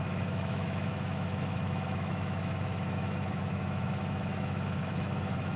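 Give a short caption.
Steady machine drone with a strong low hum and several steady tones above it, unchanging throughout.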